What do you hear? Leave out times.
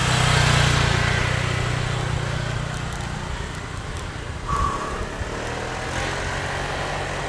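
A motor vehicle passing on the road.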